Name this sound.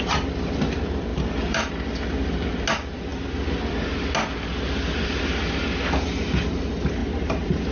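stirring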